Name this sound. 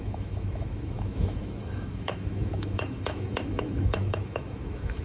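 hammer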